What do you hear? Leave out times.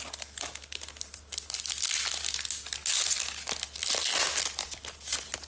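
A trading card pack's wrapper being torn open and crinkled by hand.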